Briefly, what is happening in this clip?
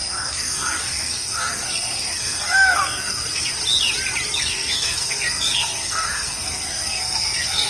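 Many wild birds calling and chirping in short whistled notes over a steady high-pitched drone.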